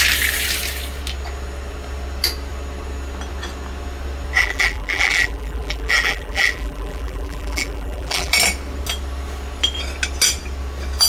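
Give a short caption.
Aluminium T-slot extrusion profiles and their metal fittings clinking and knocking against each other and the stone floor as they are handled and laid into a frame: a scattered run of sharp clicks.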